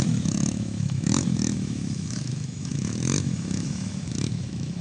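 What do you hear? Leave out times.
Dirt bike engines running as the motocross bikes pull away, growing quieter as they ride off across the field, with scattered sharp clicks.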